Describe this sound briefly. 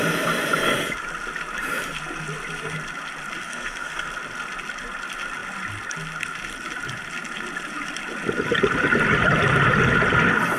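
Scuba diver's regulator breathing, recorded underwater: quiet stretches with faint clicks.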